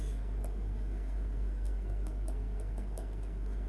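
Stylus tapping and clicking against a tablet writing surface during handwriting, a string of light, irregular ticks. A steady low electrical hum runs underneath.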